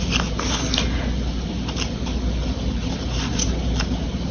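Small paper scraps being handled and layered by hand: faint rustling with scattered soft ticks.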